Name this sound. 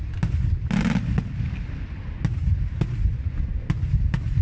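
fireworks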